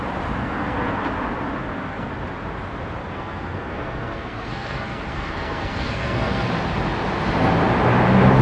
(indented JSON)
{
  "title": "Bradbury Pl, Belfast, UK - Laverys Bar Belfast",
  "date": "2020-10-21 19:12:00",
  "description": "Recording in front of Laverys Bar which is closed. Calmer space, little bit of wind, fewer movement from people and vehicles. This is five days after the new Lockdown 2 in Belfast started.",
  "latitude": "54.59",
  "longitude": "-5.93",
  "altitude": "8",
  "timezone": "Europe/London"
}